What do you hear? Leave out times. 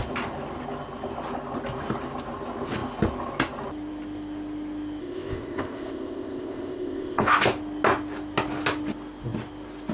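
Hands working soft dough on a worktop: scattered soft knocks and taps as brioche dough is pressed, degassed and shaped.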